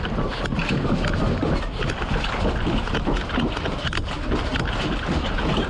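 Footsteps and gear rattle of an airsoft player on the move: a run of irregular clicks and knocks over a steady rumble of wind on the microphone.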